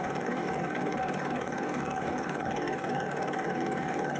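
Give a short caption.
Super 8 film projector running: a steady mechanical whirr with a constant hum, unchanging throughout.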